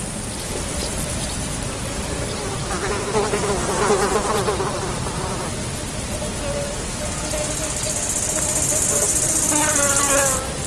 Courpière, France - Summer field with flies
Close to the grass, flies and criquets